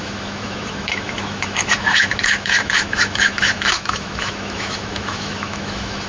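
Stainless-steel chamber of a rebuildable atomizer being screwed onto its deck: a quick run of short metal-on-metal scrapes of the threads, starting about a second in and stopping about four seconds in.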